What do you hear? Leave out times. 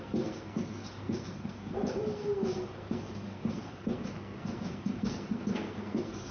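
Marker pen writing on a whiteboard: a run of short, faint strokes and taps.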